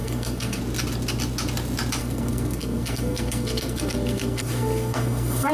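Stainless steel pepper mill being twisted to grind black pepper: a run of quick, irregular clicks.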